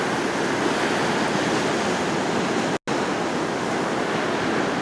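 Ocean surf breaking and washing in along the shore: a steady, even rush of waves. The sound cuts out for an instant about three seconds in.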